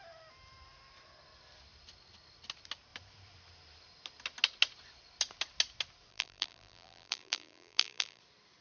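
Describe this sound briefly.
Sharp taps of a hand tool striking a bamboo lattice panel, in irregular groups.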